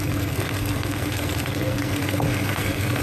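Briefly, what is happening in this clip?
Steady sizzle of food frying in a pan.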